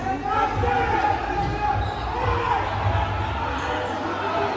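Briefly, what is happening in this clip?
A basketball bouncing on a hardwood gym floor during play, over the steady chatter of a crowd of voices.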